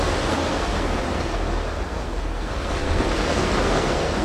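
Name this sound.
waves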